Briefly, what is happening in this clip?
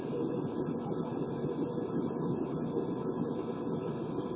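Steady drone of engines and rushing air heard inside the cabin of an Airbus A320 in flight: an even, low-pitched noise with no change.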